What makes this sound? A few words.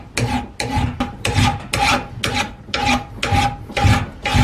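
hand file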